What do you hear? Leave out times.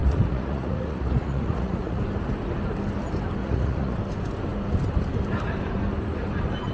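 City street ambience: a steady low hum with traffic and indistinct voices of passers-by.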